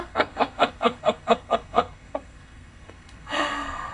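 A woman laughing hard in rapid breathy pulses, about five a second, that die away after about two seconds. A long breathy sound follows near the end.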